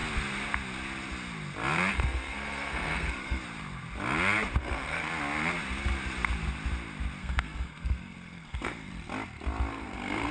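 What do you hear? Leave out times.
Motocross bike engine heard on board while riding, its pitch repeatedly rising and falling as the throttle opens and closes, with wind buffeting the microphone.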